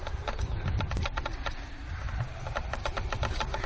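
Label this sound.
footsteps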